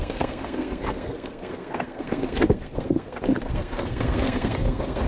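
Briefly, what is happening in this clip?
An engine running steadily with a constant hum, with gusty wind rumble on the microphone.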